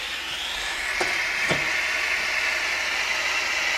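Acetylene soldering torch burning with a steady hiss as it heats its soldering copper. Two faint clicks come about half a second apart, a little over a second in.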